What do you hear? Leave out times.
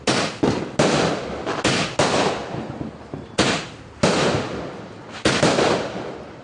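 Pyro King 'Buck Fever' 25-shot firework cake firing.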